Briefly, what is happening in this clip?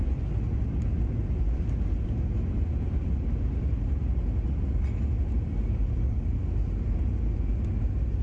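Boeing 737 MAX 9 heard from inside the cabin beside the wing during its takeoff roll: its CFM LEAP-1B engines run at takeoff power as a loud, steady low roar, with the rumble of the wheels on the runway.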